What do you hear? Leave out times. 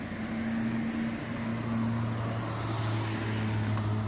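Motor vehicle engine running with road noise.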